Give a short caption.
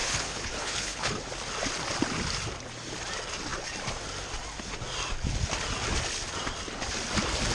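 Running feet splashing through shallow water, close to the microphone: a continuous wash of spray broken by repeated footfall splashes.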